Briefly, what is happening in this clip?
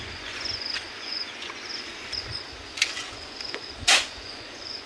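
Shovel scooping sand and tossing it into a dump truck bed.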